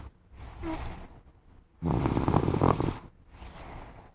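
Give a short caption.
Snoring.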